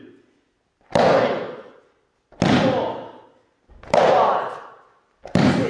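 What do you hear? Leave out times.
Repeated martial-arts side breakfalls: a body slapping down onto a foam dojo mat, arm and leg beating the mat.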